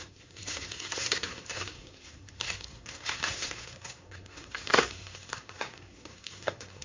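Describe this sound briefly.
Lumps of dried sand-and-cement mix being crushed and crumbled between bare hands: irregular gritty crunching and crackling, with grains and powder pattering onto a sheet.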